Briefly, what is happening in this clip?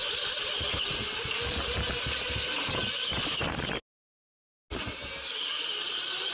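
Electric go-karts racing on an indoor track, heard from an onboard camera: a high motor whine and tyre squeal.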